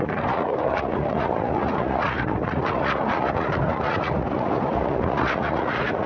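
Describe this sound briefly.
Strong wind buffeting the microphone with a steady low rumble and repeated gusts, over waves breaking and washing on a rocky riverbank.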